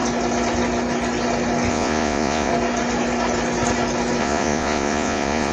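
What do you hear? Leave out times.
Steady hum of a small water pump running, with a watery bubbling noise over it.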